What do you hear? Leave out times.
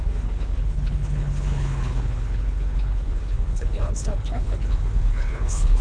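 Peterbilt semi-truck's diesel engine running while the truck drives, a steady low rumble heard from inside the cab.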